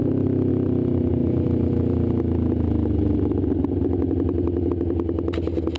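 Straight-piped Kawasaki Ninja 250R parallel-twin exhaust, its pitch falling steadily as the bike slows, then settling into a lumpy idle with distinct firing pulses. The sound cuts out briefly near the end.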